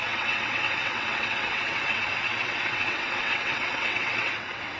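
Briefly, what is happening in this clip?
Steady running noise inside the cab of a Holmer Terra Variant 600 self-propelled slurry applicator as it works slurry into stubble with a cultivator.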